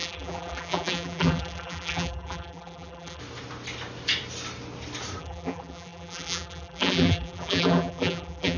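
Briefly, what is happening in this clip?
Venetian blind's slats and headrail clattering and knocking as the blind is lifted and fitted into its mounting brackets.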